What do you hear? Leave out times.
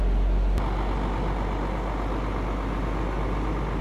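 Large truck driving through deep floodwater: steady engine rumble with the rush of water churned up around it and wind on the microphone.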